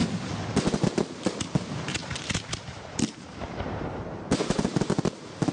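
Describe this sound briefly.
Large professional fireworks display fired at close range: a rapid, irregular barrage of launch shots and bangs over constant crackle.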